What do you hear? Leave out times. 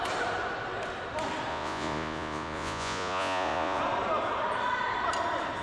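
Badminton rackets striking shuttlecocks, sharp irregular clicks from several games at once, over indistinct chatter echoing in a large sports hall.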